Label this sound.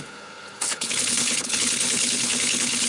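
teleprinter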